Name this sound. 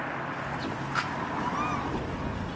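monkey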